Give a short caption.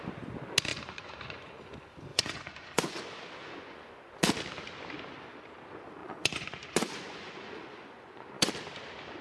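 Aerial fireworks display.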